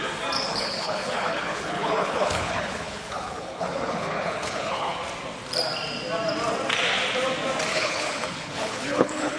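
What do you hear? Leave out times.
Handball play in an echoing sports hall: players' voices calling out, the ball bouncing on the wooden court, and short high squeaks.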